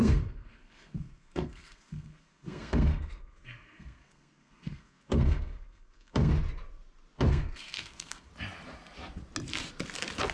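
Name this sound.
hammer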